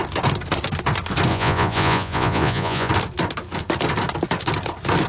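Hail and rain hitting the car's roof and windshield, heard from inside the cabin: a loud, dense, irregular patter of hits over the low rumble of the car driving.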